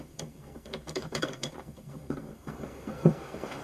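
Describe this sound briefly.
Spool clamps being set around the edge of a cello and screwed down to glue the top onto the ribs: irregular small clicks and taps of wood and metal, with a few louder knocks. A steady low hum runs underneath.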